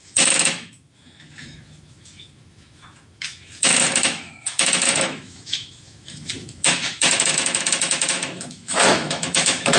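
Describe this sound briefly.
Ratchet strap being cranked tight to pull a bent snow-bus door straight: bursts of rapid ratchet clicking.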